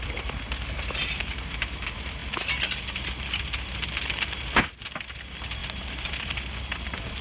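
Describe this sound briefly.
A house in full fire burning, with a continuous rush of flame and dense crackling and popping.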